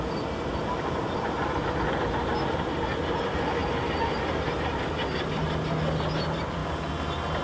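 C1 Chaser flying wing's electric motor and propeller running steadily in flight, a constant whir mixed with wind rush, heard from a camera on board the plane.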